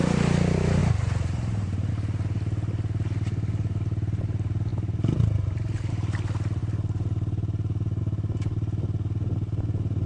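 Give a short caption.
Bashan 250 ATV's single-cylinder four-stroke engine driving through a shallow river with water splashing.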